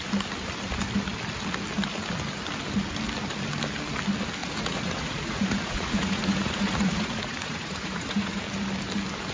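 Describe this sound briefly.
Steady light rain falling, a soft even patter of drops.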